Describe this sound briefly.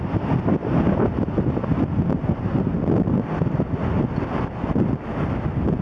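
Wind buffeting the microphone of a cyclist's camera while riding in town traffic, with car engines mixed in; the rushing noise rises and falls unevenly throughout.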